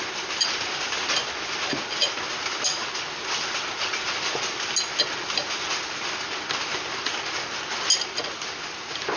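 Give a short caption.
Wrench tightening the nut on a Yamaha Banshee crankshaft, giving scattered sharp metallic clicks as the drive gear is drawn onto the crank. A steady hiss of heavy rain runs underneath.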